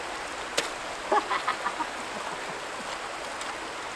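Steady rush of water spilling over a canal lock's overflow weir. A sharp click comes about half a second in, then a few short, faint pitched calls.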